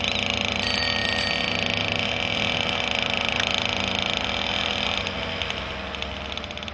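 Small two-stroke moped engines running while riding, with road and wind noise; the sound fades out near the end.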